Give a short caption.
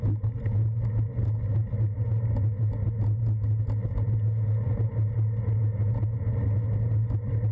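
Loud, steady, muffled rumble of a bicycle rolling over wet pavement, picked up as road vibration by a handlebar-mounted GoPro camera.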